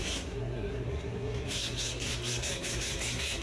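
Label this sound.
sanding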